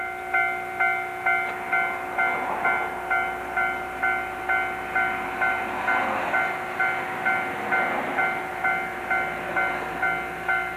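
Railway level-crossing warning bell ringing in an even, steady rhythm of about two strokes a second, signalling an approaching train.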